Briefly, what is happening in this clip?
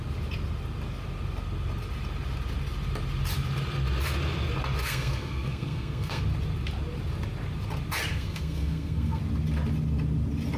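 Torn black construction paper being handled and pressed onto a collage on a tabletop, giving scattered light rustles, taps and clicks.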